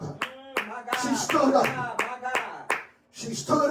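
A few sharp hand claps at uneven intervals, mixed with a raised voice during a sermon.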